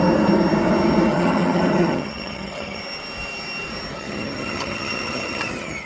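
Homemade forge running with a loud steady rush of flame and air over an electric blower's high whine; the rush drops away abruptly about two seconds in. Near the end the whine falls in pitch and fades as the blower is switched off and spins down.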